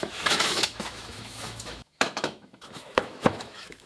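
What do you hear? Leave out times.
Handling noise: shuffling and rustling.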